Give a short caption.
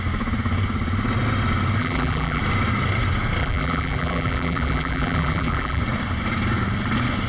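ATV engine running at low trail speed on a rough, muddy track.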